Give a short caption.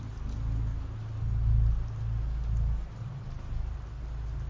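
Steady rain falling, with scattered drop patter over a low rumble that swells and fades underneath.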